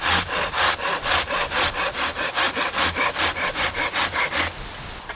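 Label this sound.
hand saw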